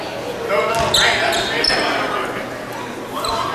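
Echoing gymnasium sound of a basketball game in play: a basketball bouncing on the hardwood court and indistinct voices of players and spectators, with a couple of sharp knocks in the middle.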